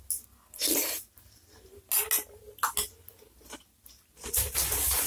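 Close-miked mouth sounds of a person eating a spoonful of tofu from spicy bakso soup: wet chewing with several short, sharp smacks, then a longer noisy stretch of chewing near the end.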